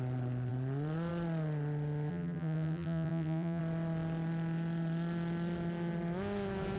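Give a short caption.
Kawasaki SX-R 1500 stand-up jet ski's four-stroke engine running under way.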